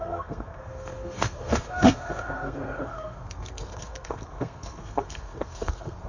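Shamo gamecock clucking in short calls, with a few sharp knocks, the loudest about two seconds in.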